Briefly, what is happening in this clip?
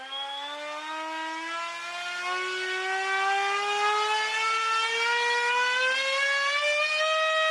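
Turnigy H3126 1300kV brushless motor spinning an 8x4 propeller on a 4-cell pack.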